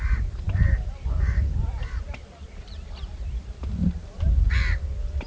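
Greater flamingos in a flock giving short goose-like honking calls: several in quick succession, a lull in the middle, then two more near the end. A low rumble runs underneath.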